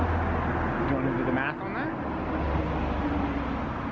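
Street noise from road traffic, with a strong, uneven low rumble throughout. A short bit of faint speech comes about halfway through.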